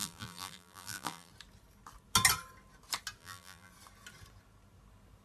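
Metal clinks and scrapes on an oven's wire rack as whole baked tilapia are turned over with a metal spatula and by hand: a few scattered clicks, the loudest about two and a half seconds in, then only faint handling sounds.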